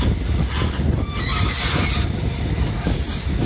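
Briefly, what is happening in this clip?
High Speed Train running at speed, heard from an open coach window: a steady heavy rumble of wheels on rail with irregular sharp clicks, mixed with wind rushing over the microphone.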